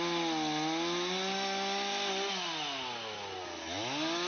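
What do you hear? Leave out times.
Chainsaw cutting into a tree trunk at high revs.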